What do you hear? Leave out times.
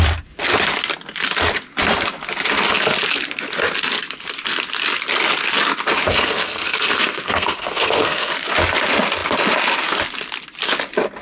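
Crinkling and crackling handling noise with many sharp clicks.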